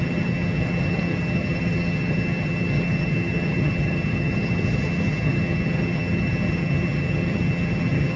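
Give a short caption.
Steady low rumble of a city in a heavy downpour, with traffic on the elevated highway, and a faint steady high whine over it.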